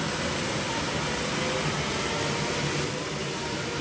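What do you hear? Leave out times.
Double-deck electric regional train rolling past at low speed: a steady rumble with a low electric hum from its traction equipment, under an even hiss.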